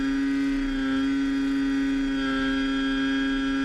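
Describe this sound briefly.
Snowmobile engine running hard through deep powder.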